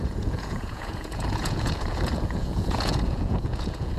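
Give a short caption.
Mountain bike descending dirt singletrack.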